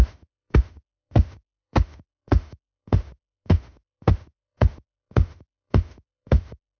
Beating Pillow Backed by Wooden Panel with Closed Fist
Recording of me beating a pillow backed by a wooden panel with a closed fist, as though someone is beating their chest.
Mid frequency fabric rustle, low-mid frequency and bass thuds.
Recorded with an Aston Origin condenser microphone.
Corrective Eq performed.
thudding, beating, panelling, panel